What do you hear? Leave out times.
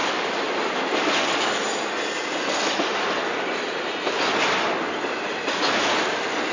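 Double-stack intermodal freight train rolling past at close range: a steady rumble of steel wheels on rail.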